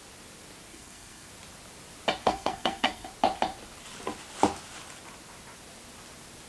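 A quick run of about eight sharp knocks over two and a half seconds, the last the loudest: a paint cup knocked against the painting rack and work surface while it is emptied and set down.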